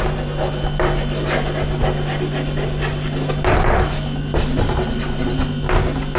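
Chalk writing on a chalkboard: short scratching and tapping strokes as letters are formed, with one louder knock about three and a half seconds in. A steady low hum runs underneath.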